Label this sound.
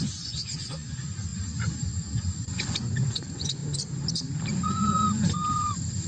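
monkey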